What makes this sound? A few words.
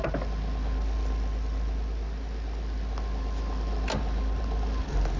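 car door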